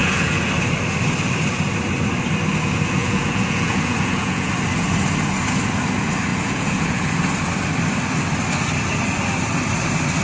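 Rice combine harvester running steadily as it works through the ripe paddy: a constant low engine drone.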